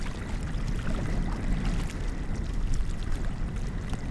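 Small waves lapping and splashing against a rocky lake edge, with scattered little splashes, over a steady low rumble of wind on the microphone.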